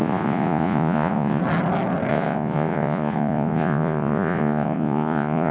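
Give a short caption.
B-1B Lancer bomber's four afterburning turbofan engines at full power during a low pass, giving loud, steady jet noise.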